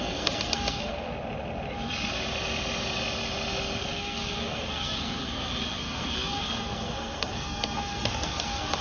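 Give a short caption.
Small electric motors of remote-control Huina excavators whining, the pitch sliding up and down as the booms and buckets move.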